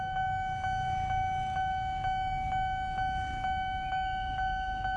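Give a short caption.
Railway level-crossing warning bell ringing on one pitch, struck again and again at an even pace: the signal that a train is approaching and the barriers are closed.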